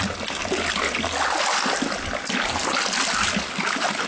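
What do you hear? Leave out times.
Water splashing and trickling in a shallow fish pond as a fishing net is worked through it to catch fish, with many quick splashes.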